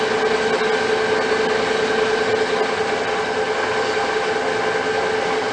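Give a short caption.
Metal lathe running at a steady spindle speed with a constant gear whine, turning a round steel workpiece held in the chuck.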